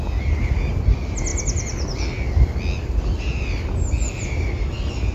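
Small birds chirping and singing, short calls repeating throughout, with a quick run of high, falling notes about one and a half seconds in. A low steady rumble runs underneath.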